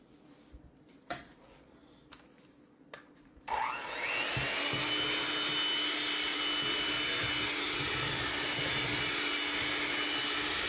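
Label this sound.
hand mixer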